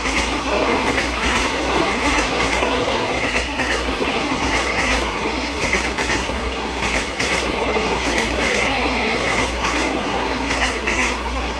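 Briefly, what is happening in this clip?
JR Freight EH500 electric locomotive passing at speed with a long container freight train.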